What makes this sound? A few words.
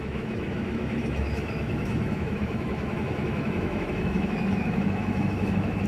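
van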